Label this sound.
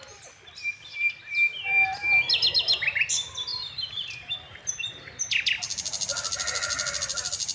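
birds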